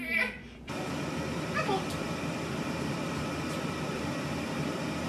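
A cat meowing, then from about a second and a half in a steady sizzle of turon frying in a pan of oil, with another short meow over the sizzle.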